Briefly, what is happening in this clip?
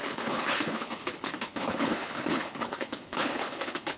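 Shiny nylon John Deere snowmobile suit rustling and swishing as the wearer moves.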